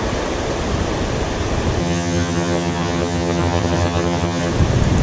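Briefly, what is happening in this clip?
Steady rush of river water mixed with wind buffeting the microphone.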